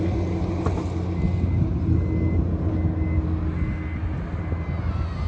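Toyota Fortuner's power tailgate opening by remote from the smart key, its warning beeper giving short high beeps about every two-thirds of a second from about one and a half seconds in, over a steady low hum that is the loudest sound.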